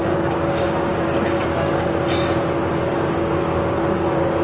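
Bus engine and drivetrain drone heard inside the passenger cabin: a steady low rumble with a constant whine, and a few faint rattles.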